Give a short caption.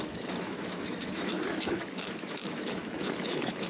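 Carrera Hellcat mountain bike riding over a rough off-road trail.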